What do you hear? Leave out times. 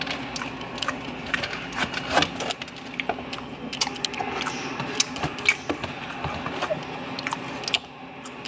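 Close, irregular clicks, taps and rustles of food being handled and chewed at an open refrigerator, over a steady low hum.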